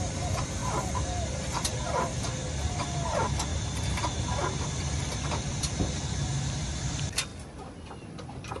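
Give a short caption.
Hydraulic floor jack being pumped by its handle, lifting a car: a long run of clicks and squeaks over a steady low rumble.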